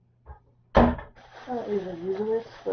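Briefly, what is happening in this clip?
A single sharp thump.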